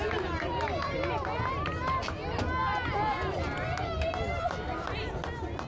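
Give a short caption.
Many voices calling and shouting across a lacrosse field, short overlapping shouts with scattered sharp clicks.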